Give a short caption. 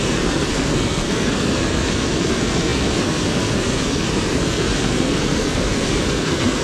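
Seti River whitewater rushing through a narrow rock gorge just below: a loud, steady rushing noise with no letup.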